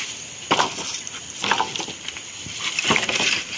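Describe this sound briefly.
Thin wooden poles knocking and clattering against each other as they are dragged and laid onto a pile, with rustling of dry leaves and brush underfoot.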